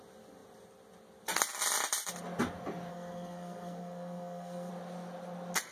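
A wire-feed welder humming steadily, with a short clatter about one and a half seconds in. Near the end the welding arc strikes with a loud crackle as a tack weld on the angle iron begins.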